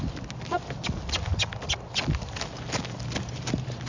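A horse trotting: a steady run of sharp hoofbeats, about three to four a second, with the clink of tack.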